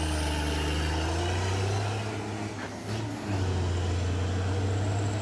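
Tractor diesel engine running hard as the tractor climbs a dirt slope, belching black smoke under heavy throttle. The engine note dips briefly about halfway through, then picks up again.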